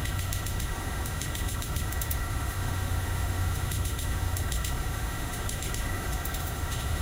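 Steady low machine hum holding a few even tones, with faint light clicks and ticks scattered throughout. No hammer blows.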